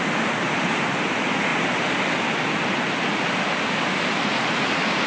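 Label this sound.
surf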